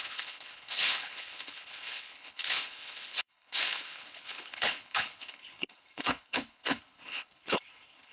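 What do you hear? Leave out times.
Machete chopping into bamboo stalks.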